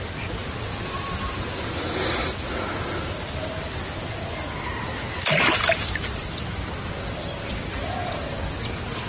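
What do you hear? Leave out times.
Steady high-pitched chirring of insects, with two sharp snaps cutting through.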